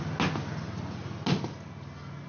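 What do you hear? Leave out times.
Steady hiss and hum of air being pumped into a tubeless motorcycle tyre whose bead has not yet seated.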